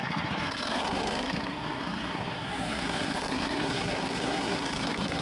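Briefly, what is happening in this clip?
Small gasoline engine of a portable bandsaw sawmill running hard while the band blade cuts through a log.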